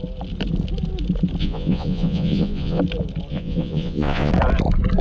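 Muffled underwater sound picked up by a camera held below the surface: a low rumble with scattered sharp clicks and crackles, swelling into a rush of water about four seconds in.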